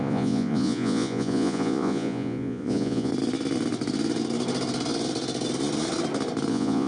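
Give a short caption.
Suzuki LT500R's 500cc single-cylinder two-stroke engine with an FMF Fatty expansion-chamber pipe, revving hard and falling back again and again as the quad is ridden through the gears.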